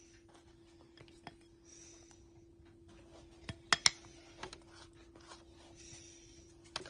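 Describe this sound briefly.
A spreader scraping and clicking against a ceramic bowl while stirring seasoned melted butter, with a few sharp clinks scattered through, over a steady low hum.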